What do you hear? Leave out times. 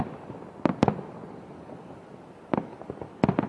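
Aerial firework shells bursting in an irregular series of sharp bangs, a couple of dozen in all.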